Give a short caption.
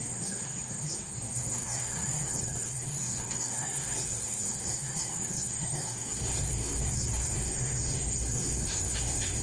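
Steady high-pitched insect trill, typical of crickets, with a few short bird chirps.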